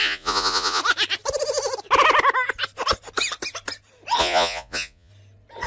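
A woman making loud, silly vocal noises in several bursts, some rapid and laugh-like, with short pauses between them.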